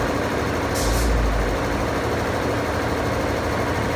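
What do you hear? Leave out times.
Kirloskar KCX3 reciprocating ammonia refrigeration compressor running steadily, loud and even.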